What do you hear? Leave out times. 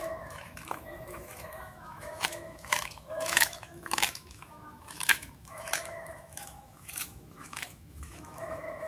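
German Shepherd chewing raw chicken, with irregular wet crunches and bites, some louder than others.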